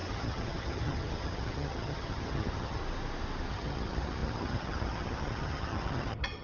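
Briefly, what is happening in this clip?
Steady rushing of river water flowing over rocks.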